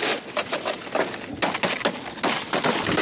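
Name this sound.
palm fronds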